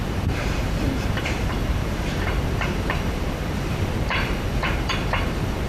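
Bar tools and glassware clinking and tapping: a soft thump about half a second in, then a few short, sharp clinks, the loudest about four seconds in, with three quicker ones after it.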